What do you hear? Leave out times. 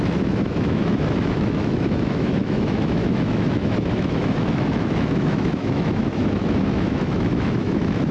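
Steady wind rushing over the action-camera microphone while riding a Honda CB1300SB motorcycle at speed, with a low rumble of engine and road noise beneath.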